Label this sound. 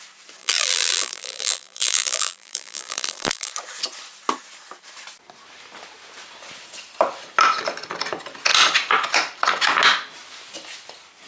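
workshop handling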